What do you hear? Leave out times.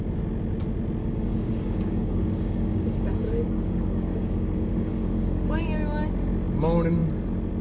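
Vehicle engine idling with a steady low hum, heard from inside the van's cab.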